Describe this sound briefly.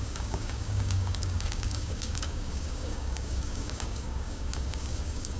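Fire crackling in a fire pit: irregular sharp pops and snaps over a steady low rumble.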